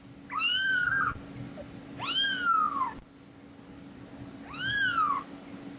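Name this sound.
kitten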